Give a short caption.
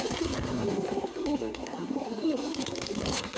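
Several feral pigeons cooing close by, their calls overlapping almost without a break.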